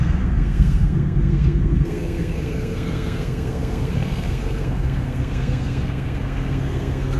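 Lexus IS F's 5.0-litre V8 running loudly at low revs, heard from inside another car. About two seconds in it drops suddenly to a steady, quieter idle.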